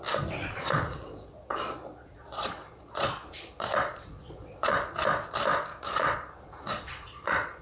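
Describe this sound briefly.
Kitchen knife slicing shallots on a wooden cutting board.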